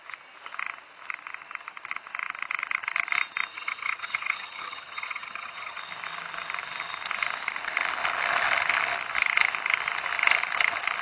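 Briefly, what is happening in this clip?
Rushing wind and road noise of a moving motorbike, picked up by an action camera riding on the bike, with constant fine rattling clicks.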